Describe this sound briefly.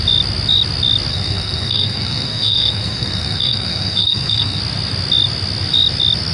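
Night-time crickets chirping.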